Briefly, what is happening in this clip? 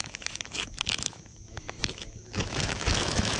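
Plastic bait packets and zip-top bags crinkling as hands rummage through them.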